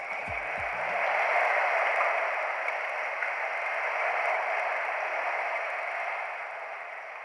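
Steady hissing wash of sea water moving through a sea cave, muffled, with no distinct splashes, slowly fading toward the end.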